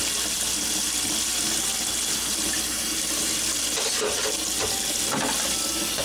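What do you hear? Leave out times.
Kitchen faucet running steadily into a stainless steel sink as dishes are rinsed under the stream.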